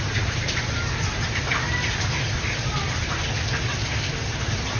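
Heavy rain falling steadily on the street, lawn and pavement.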